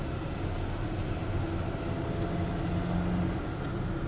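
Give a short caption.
Steady low rumble of a car driving, heard from inside the cabin.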